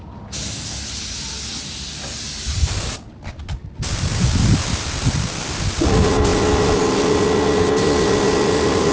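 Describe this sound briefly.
Compressed-air spray gun hissing steadily as it sprays the pine frame.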